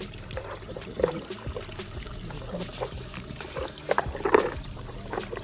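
Shallow water trickling and gurgling over stones, with louder gurgles about a second in and again near the end.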